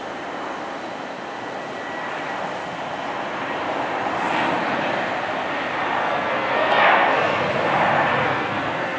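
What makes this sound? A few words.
jet engine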